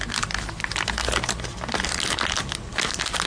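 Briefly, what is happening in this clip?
Paper and packaging being handled: crinkling and rustling mixed with small handling clicks.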